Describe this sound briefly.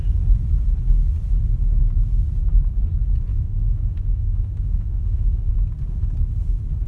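Steady low rumble inside a car's cabin as it drives slowly on a gravel road, with engine and tyre noise.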